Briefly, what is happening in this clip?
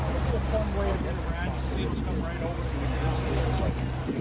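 Small boat's motor running with a steady low drone under background chatter.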